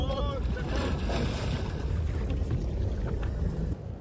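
Wind rumbling on the microphone over sea and boat noise at sea, with a brief shouted voice in the first half second.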